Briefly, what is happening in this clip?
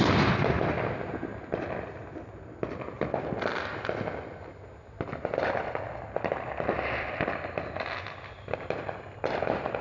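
Many fireworks going off at once: a steady crackle of firecrackers with sharp bangs, and several louder booming reports that echo briefly.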